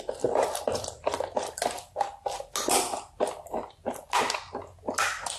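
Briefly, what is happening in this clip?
Green glue slime being stirred with a small spoon in a plastic tub: irregular wet squelches and sticky pops, one after another. The mixture is thickening into clumps as it activates.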